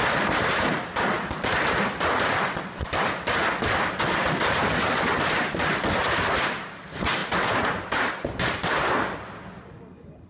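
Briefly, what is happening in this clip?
A string of firecrackers going off on the ground in a rapid, unbroken run of bangs.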